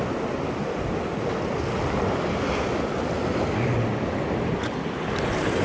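Sea surf breaking and washing against shore rocks, a steady rush that swells about five seconds in, mixed with wind buffeting the microphone.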